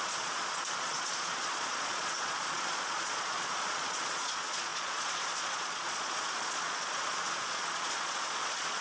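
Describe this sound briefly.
Heavy rain pouring down steadily in a storm, with many sharp ticks of drops striking surfaces.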